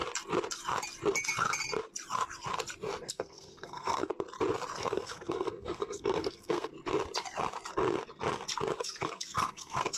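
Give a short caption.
Close-miked biting and chewing of carbonated (aerated white) ice.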